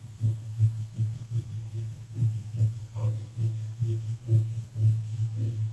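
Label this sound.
crayon coloring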